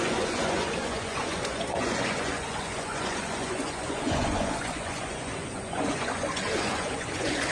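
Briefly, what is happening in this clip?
Floodwater flowing and trickling steadily around posts and walls.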